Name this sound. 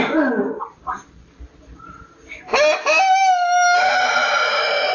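rooster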